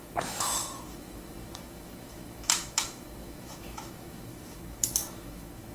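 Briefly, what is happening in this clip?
Computer mouse buttons clicked several times in a quiet room, often in quick pairs like double-clicks.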